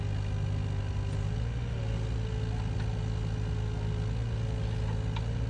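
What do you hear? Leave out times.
Heavy-equipment engine running steadily at a constant speed, with a low hum and a slightly wavering higher tone.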